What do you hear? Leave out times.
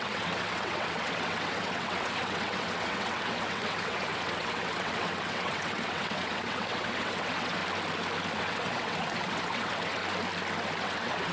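A small stream cascade splashing steadily as it spills over rocks, a continuous even rush of water.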